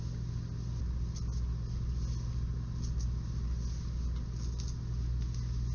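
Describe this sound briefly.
A steady low mechanical hum that does not change.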